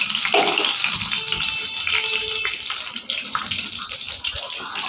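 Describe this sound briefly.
Hot oil sizzling and crackling steadily as breaded chicken chili bites deep-fry in a wok.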